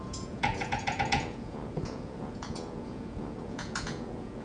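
Small metal measuring spoons clinking and tapping while scooping baking soda and baking powder: a quick run of light clicks and ringing clinks about half a second in, a couple of single taps, and another short clatter near four seconds.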